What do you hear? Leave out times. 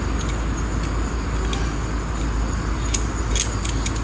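Steady high-pitched drone of insects, with scattered sharp clicks as a deeply swallowed lure is worked out of a snakehead's mouth.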